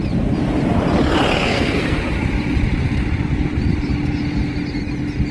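Steady low rumble of motor traffic with a constant low hum, swelling into a hissing pass-by about one and a half seconds in, with faint high bird chirps early on and again near the end.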